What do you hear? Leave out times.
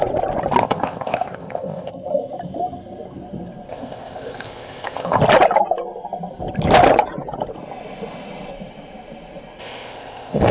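A scuba diver breathing underwater.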